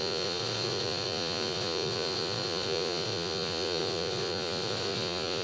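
Metal lathe running, its chuck spinning a metal bar: a steady hum with a constant high whine.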